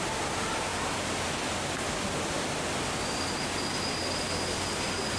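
Steady, even rushing noise of the indoor rainforest exhibit, like falling water, with a faint thin high tone coming in about halfway through.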